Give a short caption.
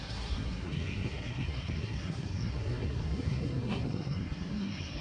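Busy city street traffic heard from high above: a steady rumble of engines and tyres.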